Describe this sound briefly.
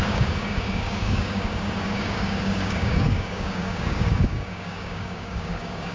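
Fendt 930 Vario tractor's six-cylinder diesel engine running steadily under ploughing load, pulling a reversible plough, with wind gusting on the microphone.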